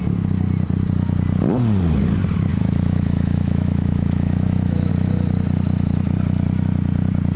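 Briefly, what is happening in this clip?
Motorcycle engine under way, its pitch falling as it slows.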